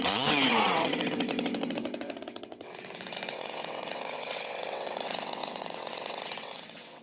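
Small red top-handle gasoline chainsaw revving, its pitch rising and falling in the first second, then dropping back. After about three seconds a steadier, quieter run of the saw follows.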